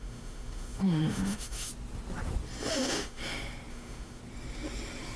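A person taking deep, wheezy breaths: three loud breaths, the first two with a voiced, sighing pitch, the last a sharp inhale near the end. They are the deep breaths taken to fill the lungs before a breath-hold.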